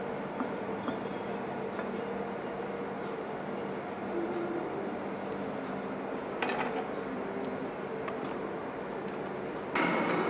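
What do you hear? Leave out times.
Steady hum of workshop machinery holding a couple of steady tones, with a few sharp metal clinks and knocks as a cast-iron taper bush and pulley are handled.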